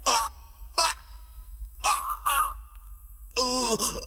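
A man crying out in pain in several short wails, each falling in pitch, with a longer cry about two seconds in and another near the end.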